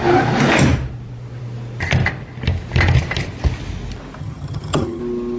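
Handling knocks and the clicks of a plug being pushed into a power strip. About four and a half seconds in, a window air conditioner switches on with a click and settles into a steady hum.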